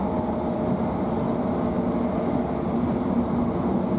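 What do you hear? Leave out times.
Interior of a Class 465 Networker electric multiple unit running at speed: continuous wheel-and-rail rumble with steady humming tones.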